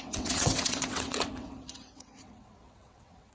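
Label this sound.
plastic bag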